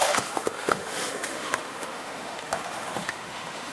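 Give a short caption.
Skateboard wheels rolling on the concrete of a skate bowl.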